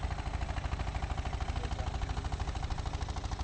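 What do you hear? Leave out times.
Small boat's engine idling steadily at low revs, a fast, even chugging.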